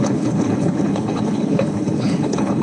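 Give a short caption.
Tabletop wet grinder running steadily, its two roller stones turning in the rotating drum as they grind soaked sorghum into batter, with faint scattered ticks over the even machine noise.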